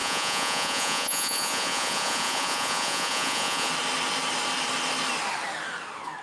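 Electric stand mixer whisking egg whites and caster sugar for meringue, a steady motor whine. About five and a half seconds in it is switched off, and the motor winds down, falling in pitch until it stops. A brief ringing clink about a second in.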